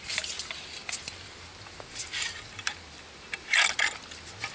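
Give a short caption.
Small folding canister camp stove being handled: metal clicks and scrapes as its pot-support arms are swung out and it is screwed onto a gas canister.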